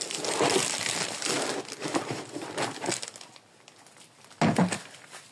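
Plastic crinkling and rustling as it is handled, stopping a little past halfway, then one sharp knock near the end.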